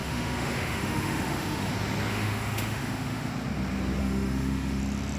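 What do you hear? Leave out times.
Road traffic passing: motorcycles, cars and a bus running by.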